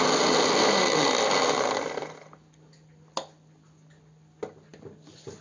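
Electric mixer grinder running with its steel jar, grinding a wet masala paste of cashews, ginger, garlic, onion and green chillies; it is switched off about one and a half seconds in and spins down with a falling hum. Then a sharp click and a few light knocks as the jar's lid is unclipped and lifted off.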